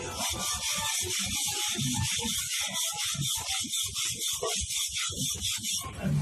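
Wooden rolling pin rubbing back and forth over a floured rice-flour roti on a flat board, a quick even run of hissy strokes about five a second that stops near the end.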